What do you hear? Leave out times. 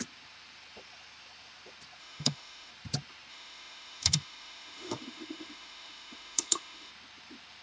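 Computer mouse clicks and keyboard keystrokes while working in CAD software: irregular sharp clicks, several in quick pairs like double-clicks.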